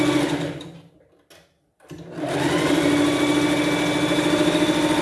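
Sewing machine stitching a straight seam in two runs. The first run winds down and stops about a second in. After half a second's pause the machine starts again and runs steadily to the end, sewing the seam forward and then back.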